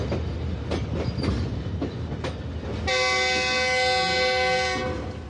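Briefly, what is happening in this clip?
Train running, a steady rumble with the clickety-clack of wheels over rail joints.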